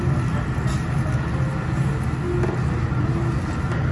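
Steady low rumble of background room noise, with no distinct event standing out.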